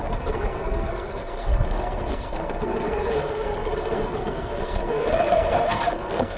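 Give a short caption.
Traxxas TRX4 Sport RC rock crawler driven by a Fusion SE 1800KV brushless motor, its motor and gear drivetrain whirring in stop-start stretches as it climbs rock, the pitch rising and falling with the throttle. Tyres and chassis click and scrape on the stone.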